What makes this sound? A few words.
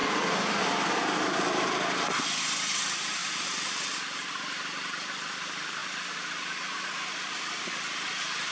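background noise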